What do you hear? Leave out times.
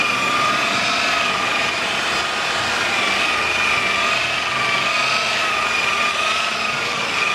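Electric angle grinder fitted with a wool buffing pad, running at speed with a steady high whine as it buffs a painted car body panel.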